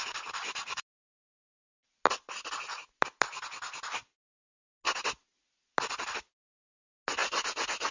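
Pencil scratching on paper as letters are written, in about six separate spells of quick scratchy strokes with silent gaps between them.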